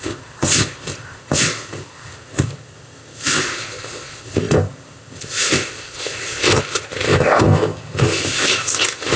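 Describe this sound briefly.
Slime being pressed, kneaded and pulled apart by hand, making irregular crackling, tearing and popping sounds. The sounds are loudest through the first two-thirds, drop suddenly to a quieter stretch.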